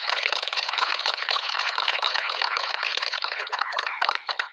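A group of people clapping: dense, steady applause that stops abruptly near the end.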